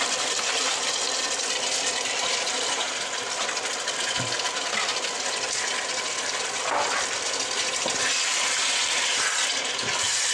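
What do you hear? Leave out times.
Raw chicken pieces sizzling in hot oil with onions and spices in a steel pot.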